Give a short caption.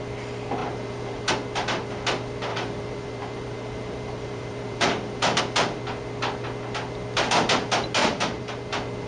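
A baby playing with a wire and the things around it, making irregular sharp clicks and taps in three flurries.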